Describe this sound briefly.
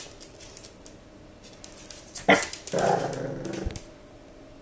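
French Bulldog puppy scampering on a wooden floor, its claws clicking lightly.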